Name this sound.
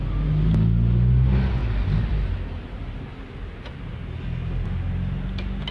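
car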